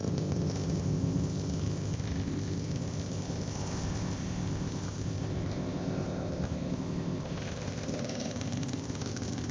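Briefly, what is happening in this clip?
A procession of motorcycles riding past one after another, their engines running in an unbroken, loud stream.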